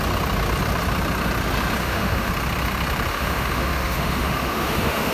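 Toyota 5FD25 forklift's 1Z diesel engine running steadily as it drives slowly, carrying two stacked pallets of bricks at the fork.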